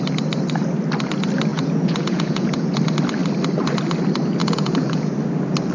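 Fishing reel clicking rapidly and irregularly as a kingfish is played close to the kayak, with steady low background noise underneath.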